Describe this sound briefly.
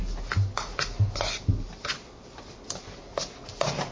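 Brownie dough being mixed and pressed by hand in a bowl: irregular sharp clicks and knocks against the bowl.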